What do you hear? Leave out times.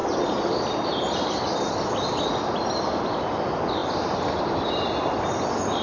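Woodland songbirds singing and calling, many short high chirps and trills overlapping, over a steady rushing background noise.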